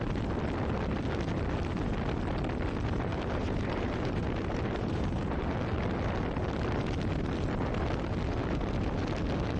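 Steady wind noise on the microphone over the low running rumble of a moving road vehicle.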